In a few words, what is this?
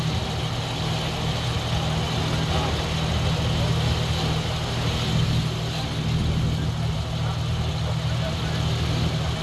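boat engine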